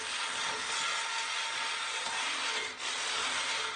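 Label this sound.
saw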